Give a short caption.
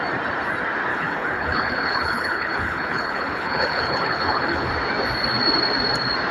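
Steady hum of city road traffic from the street below.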